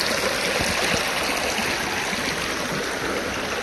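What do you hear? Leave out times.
Shallow, rocky creek babbling over stones in a steady, even rush of running water.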